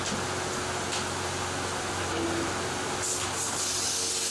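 A steady low hum under background noise. About three seconds in, a loud hiss starts and keeps going.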